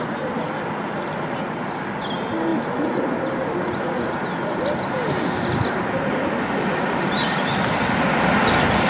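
Small birds chirping over the rushing hiss of a steam locomotive approaching at speed, the noise growing louder over the last few seconds: the A1 Pacific 60163 Tornado coming in with its safety valves blowing off.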